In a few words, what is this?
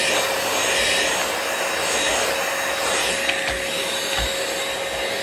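vacuum cleaner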